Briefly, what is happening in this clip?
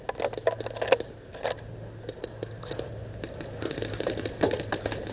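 Clothing and gear rustling and scraping against a body-worn camera, with many scattered sharp clicks and cracks.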